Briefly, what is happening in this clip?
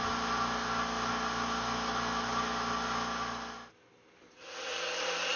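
CNC milling machine running: a steady machine hum made of several held tones.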